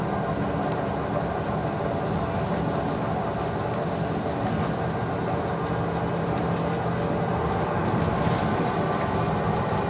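Van Hool AG300 articulated diesel city bus heard from inside while cruising at speed: a steady engine drone with road and tyre noise, swelling slightly about seven seconds in.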